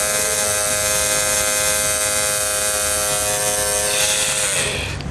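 Electric tattoo machine buzzing steadily as the needle works into skin; it winds down, dropping slightly in pitch, and stops about four and a half seconds in.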